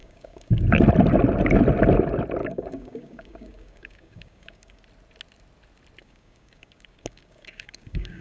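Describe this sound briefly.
Scuba diver's exhaled breath bubbling out of the regulator, heard underwater.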